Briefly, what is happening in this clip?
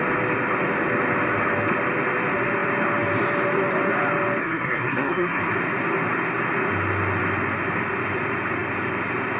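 CB radio receiving on channel 6: steady static hiss from the radio's speaker.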